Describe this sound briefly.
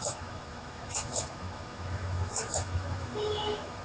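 Computer mouse clicking: about a dozen sharp clicks, most in quick pairs, at uneven intervals, over a faint low hum.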